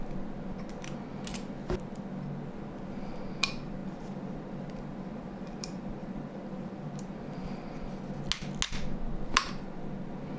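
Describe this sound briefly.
Small clicks and taps of a Nokia N93's metal frame and plastic parts being handled and fitted together by hand, irregular and sparse.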